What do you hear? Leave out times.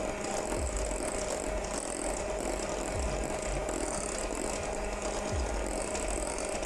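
Electric hand mixer running steadily, its beaters working eggs into choux pastry dough in a glass bowl.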